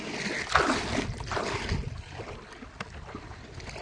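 Hands paddling a coracle across lake water: a few swishing splashes as the hands pull through the water in the first two seconds, then quieter lapping.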